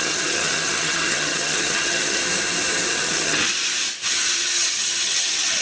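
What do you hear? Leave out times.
Steam locomotive with a loud steady hiss of escaping steam, from open cylinder drain cocks.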